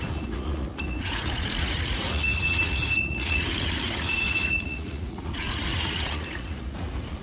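Fishing reel working a hooked fish in, with brief high whirring bursts about two and four seconds in, over a steady low rumble.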